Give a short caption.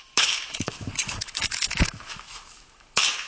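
Rapid pistol fire from a 1911-style handgun loaded with minor power factor ammunition: about thirty sharp shots, mostly in quick pairs, with short pauses between groups.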